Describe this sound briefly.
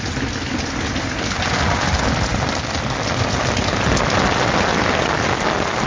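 Heavy rain pouring onto a concrete patio and pattering on a fabric patio umbrella overhead.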